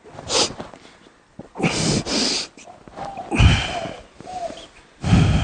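A person's forceful, breathy exhalations and snorts, about five bursts in a row with short gaps, a couple ending in a brief voiced groan.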